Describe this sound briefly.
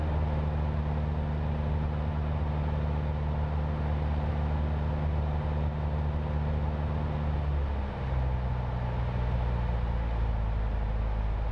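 Cabin sound of a single-engine piston airplane in flight: the engine and propeller drone steadily.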